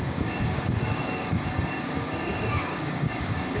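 Steady rumbling background noise with a faint high-pitched whine. A short tone falls in pitch about three quarters of the way through.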